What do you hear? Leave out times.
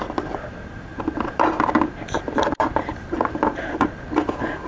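Plastic Littlest Pet Shop figures being handled and set down on a table: irregular clicks and taps.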